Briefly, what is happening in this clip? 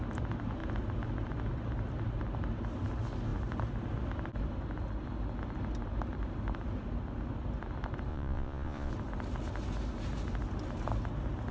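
Steady road and engine rumble inside a moving car's cabin.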